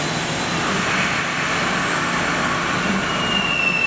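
MBTA Red Line subway train of CRRC-built cars pulling into an underground station: a steady rumble of wheels on rails, with a high-pitched squeal starting about three and a half seconds in and falling slightly in pitch.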